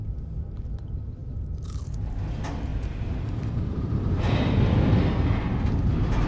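Potato chips crunching as they are bitten and chewed. From about halfway through, a low rumble swells and keeps growing louder.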